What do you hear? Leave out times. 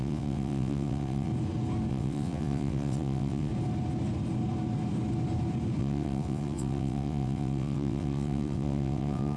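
Steady cabin noise inside a Boeing 777-300ER on its night approach: the GE90 engines and the rush of air past the fuselage as heard from a window seat, with a steady hum.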